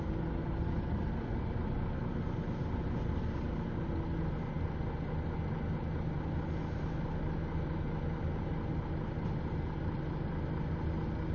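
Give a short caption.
Diesel engine of a MAN NL323 Lions City Euro 6 city bus running as the bus drives, a steady hum whose pitch rises and falls as it goes.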